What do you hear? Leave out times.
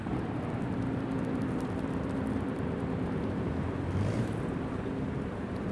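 Low engine hum of a motor vehicle over steady outdoor background noise.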